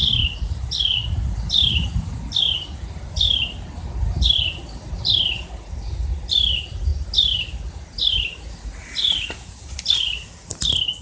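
A songbird repeating a clear, falling whistled note about fourteen times, a little more than once a second, over a low rumble.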